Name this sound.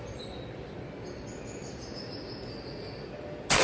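air rifle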